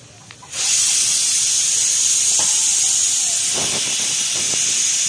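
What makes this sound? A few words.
hiss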